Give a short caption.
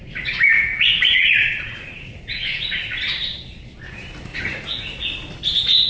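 Caged red-whiskered bulbul singing: loud, short warbled phrases, one after another with brief pauses between them.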